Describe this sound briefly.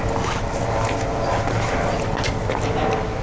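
Footsteps of a man walking on a paved driveway: a few scattered steps over a faint steady outdoor background.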